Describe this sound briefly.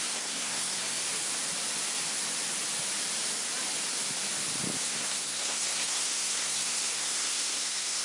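Fuentetoba waterfall, source of the Río Golmayo, pouring down a rock face and heard close up at its base: a loud, steady rushing hiss.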